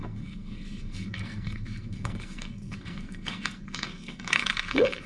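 Small clear plastic seed bag crinkling as it is handled and held open, a run of short crinkles that grows denser about four and a half seconds in. A brief rising squeak comes near the end.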